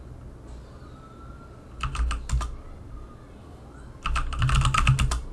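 Typing on a computer keyboard: a short run of keystrokes about one and a half seconds in, then a longer, faster and louder run a couple of seconds later as a command is entered into a terminal.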